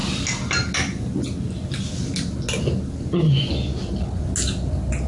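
Metal spoon clicking against a glass bowl of cereal and milk, and crunchy cereal being chewed: scattered sharp clicks, with a short hum from the eater a little past three seconds in.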